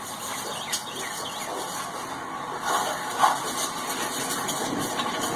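Steady hiss-like background noise from a TV playing an old outdoor home video, with a few faint, brief sounds about one and three seconds in.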